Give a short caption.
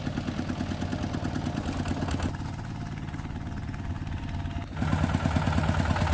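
Kubota two-wheel walking tractor's single-cylinder diesel engine chugging steadily with a rapid, even beat as it pulls a loaded trailer.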